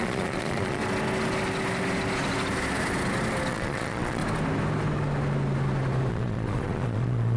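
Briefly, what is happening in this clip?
Car engine accelerating hard through the gears.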